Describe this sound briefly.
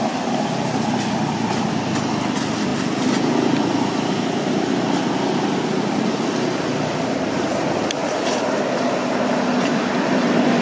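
A passing motor vehicle.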